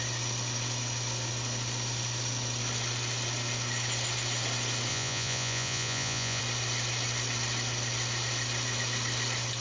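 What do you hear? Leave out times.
Atlas 618 bench lathe running steadily, its motor and drive giving a constant hum, while a lathe tool turns down a small brass rod.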